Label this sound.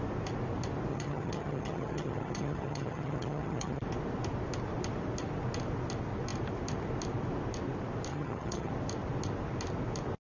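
ticking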